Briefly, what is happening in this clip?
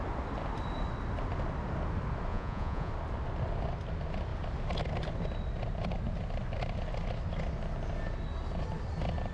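Steady city street traffic noise, dense and even with a strong low rumble.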